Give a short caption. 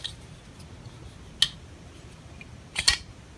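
Rick Barrett Fallout custom flipper knife being flipped open and closed again and again.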